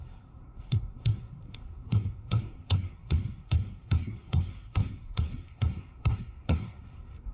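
A hand tool striking wood in a steady rhythm: two sharp blows about a second in, a short pause, then twelve more at a little over two a second, stopping near the end.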